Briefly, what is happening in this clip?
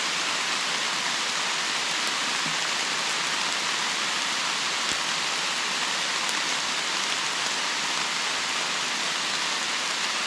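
Steady rain falling on the leaves of a forest, an even hiss with no breaks.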